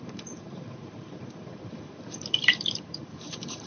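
Soaked floral foam squeezed by hand underwater in a basin, with faint wet squishing and dripping. A short burst of crackling clicks comes about two and a half seconds in.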